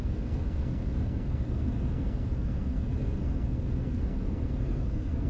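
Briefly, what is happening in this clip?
Steady low rumble of a car driving on a wet road, heard from inside the cabin: engine and tyre noise.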